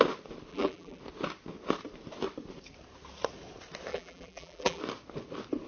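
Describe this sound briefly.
Close-miked crunching and chewing of humidifier frost, bite after bite: dense, quick crisp crunches, with a few short lulls between mouthfuls.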